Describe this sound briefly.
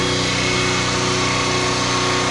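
CNC bridge saw cutting a Botticino marble slab.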